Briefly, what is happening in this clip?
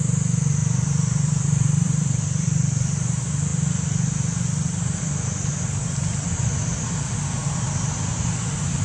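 Steady high-pitched insect chorus.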